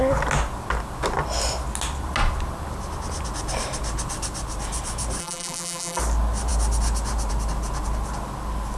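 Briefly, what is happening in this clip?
Felt-tip pen colouring on paper.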